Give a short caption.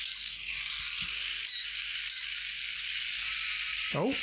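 Tomy Dingbot toy robot's small electric motor and plastic gearbox running steadily: a whirr with scattered clicks from the gears, which are clogged with fluff and pet hair and, as the owner judges, need a good clean and regreasing.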